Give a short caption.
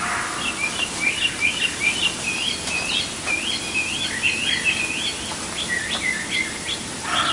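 Birds calling.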